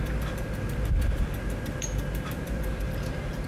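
Stone pestle pounding and crushing chilies, shallots and garlic coarsely in a granite mortar: quick light ticks with one heavier thump about a third of the way in.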